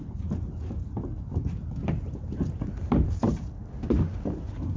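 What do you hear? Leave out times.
Husky mix puppies.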